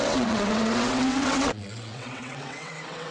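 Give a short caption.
Rally car engines at full throttle in a string of short cuts. One car goes by very close and loud.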